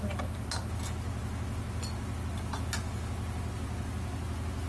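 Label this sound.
spoons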